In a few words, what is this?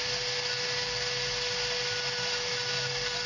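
CNC router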